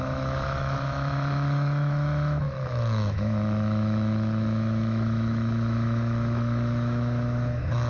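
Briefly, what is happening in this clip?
The Innocenti Coupé's 1098 cc four-cylinder engine pulling the car under acceleration.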